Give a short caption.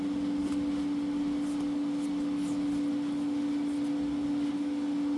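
A steady, single-pitched hum in the room.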